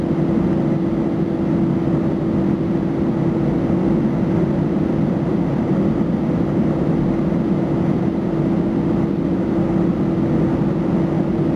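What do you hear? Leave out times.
Cabin noise inside an Airbus A318-111 taxiing on idle engine thrust: a steady hum of engines and air conditioning with one constant low tone running through it.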